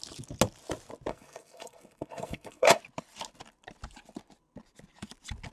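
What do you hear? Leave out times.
Plastic shrink wrap crinkling and tearing as it is stripped off a sealed Bowman Draft Sapphire Edition trading card box, with sharp snaps among the rustling.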